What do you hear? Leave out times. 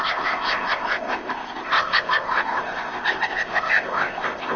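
A woman laughing heartily into a microphone, a long unbroken run of quick ha-ha pulses.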